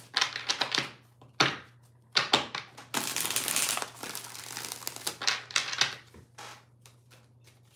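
A deck of tarot cards being riffle-shuffled by hand: papery flutters and sharp snaps as the cards are riffled and bridged together, in several uneven bursts, thinning to light clicks near the end.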